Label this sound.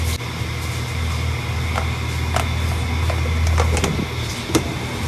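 container lid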